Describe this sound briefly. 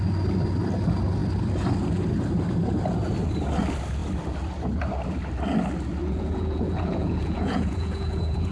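Small outboard motor running steadily.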